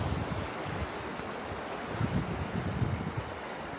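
Shallow river running over stones, with wind buffeting the microphone in low gusts near the start and again past the middle.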